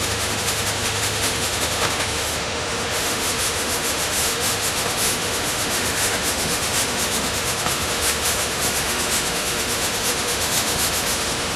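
Colored pencil scratching on paper in many short, repeated shading strokes, faint, over a low steady hum.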